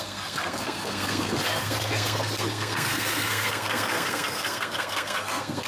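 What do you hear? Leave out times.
Automatic terminal crimping and housing-inserting machine running: a fast, continuous mechanical clatter of rapid ticks over a steady low hum.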